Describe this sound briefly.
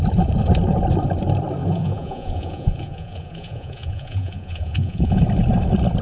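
Scuba regulator breathing heard underwater.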